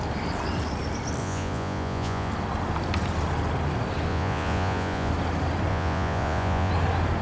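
ATR220 Swing diesel multiple unit approaching: a steady low engine drone, slowly growing louder, with a few faint clicks.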